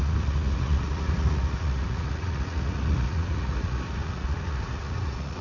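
Honda Astrea Grand underbone motorcycle under way, its small single-cylinder four-stroke engine running at a steady cruise with a continuous low rumble of wind and road noise.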